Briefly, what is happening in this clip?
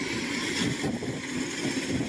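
Kubota DC-105X rice combine harvester running under load as it cuts rice.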